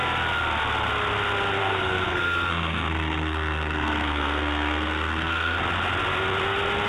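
Honda CBR250RR's inline-four engine, heard onboard over loud rushing wind noise. Its note falls for about five seconds as the rider eases off through a corner, then climbs again as he accelerates out.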